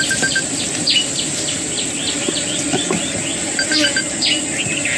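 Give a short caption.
Insects droning steadily at a high pitch, with small birds chirping in short, repeated notes.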